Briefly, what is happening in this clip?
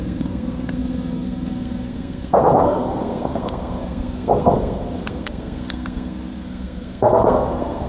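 Military jet aircraft droning overhead with a steady low hum. Four sudden loud blasts cut through it.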